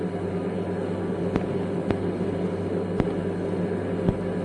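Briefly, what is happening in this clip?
Steady electrical hum with hiss and a few faint scattered clicks: the background noise of an old lecture recording.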